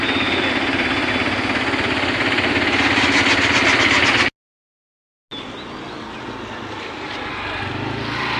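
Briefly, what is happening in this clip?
Steady rushing of flowing floodwater.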